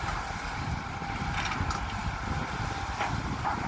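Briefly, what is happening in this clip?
Diesel engines of a loaded SHACMAN dump truck pulling away and a SANY SY215C excavator running, heard together as a steady low rumble with a steady high whine over it.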